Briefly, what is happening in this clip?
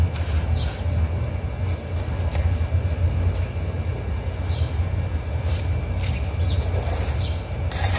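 Small birds chirping in short, scattered calls over a steady low rumble.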